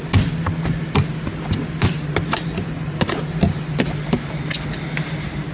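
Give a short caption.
A hard card squeegee working window tint film along the bottom edge of a windshield from inside the car: irregular sharp clicks and taps of the card against the glass.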